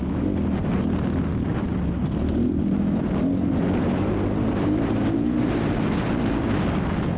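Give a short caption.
Kawasaki KX250F dirt bike's four-stroke single-cylinder engine being ridden hard, revs rising and falling continually with the throttle.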